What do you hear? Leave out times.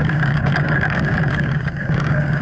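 Mountain bike riding fast down a dirt trail, heard from a camera mounted on the bike: a steady rush of wind on the microphone with constant rattling and knocks from the bike jolting over the ground.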